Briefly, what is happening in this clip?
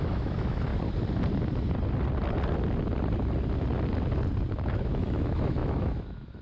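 Heavy wind buffeting on the microphone over motorcycle engine and tyre noise while riding at road speed.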